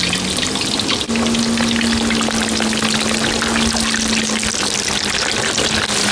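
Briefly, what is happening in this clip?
Chicken drumsticks coated in cornstarch deep-frying in a wok of hot oil, just lowered in: a dense, steady crackle and sizzle of hard-bubbling oil.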